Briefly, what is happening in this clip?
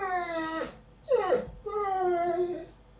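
A household animal making a series of about six whining calls, most sliding down in pitch.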